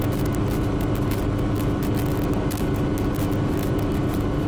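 Schweizer 300 piston helicopter's engine and rotor drone in cruise, heard in the cockpit, steady, with a constant low hum.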